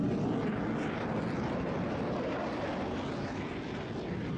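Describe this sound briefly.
Chengdu J-10 fighter jet flying a low display pass with loud, continuous jet engine noise.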